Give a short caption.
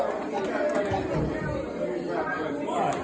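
Indistinct chatter of several voices talking at once.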